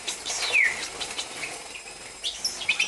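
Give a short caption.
European goldfinch twittering.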